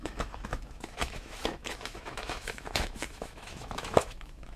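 Plastic binder pockets and pages crinkling and rustling as they are turned and handled in a disc-bound cash binder, with a few sharp clicks, the sharpest about four seconds in.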